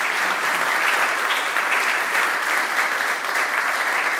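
A roomful of people applauding, steady dense clapping throughout.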